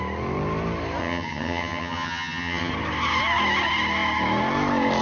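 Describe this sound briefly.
Car doing donuts.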